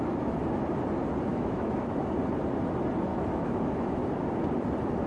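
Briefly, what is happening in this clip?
Steady jet airliner engine drone, an even, unbroken noise with no rise or fall.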